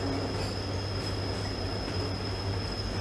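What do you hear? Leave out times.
Passenger train heard from an open coach doorway: a high, steady wheel squeal from the flanges grinding on a curve.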